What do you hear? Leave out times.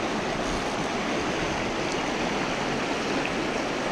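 Shallow, rocky mountain stream running over stones through a riffle: a steady rush of water.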